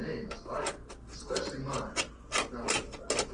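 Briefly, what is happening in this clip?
Irregular clicks and light rattles of hands working at the wires of a replacement furnace control board inside the sheet-metal cabinet, with indistinct speech behind them.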